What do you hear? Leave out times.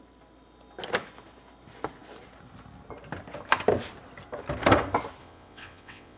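Kitchen handling sounds: a plastic gallon milk jug is knocked and handled as milk is added to a ceramic bowl of eggs and vegetables.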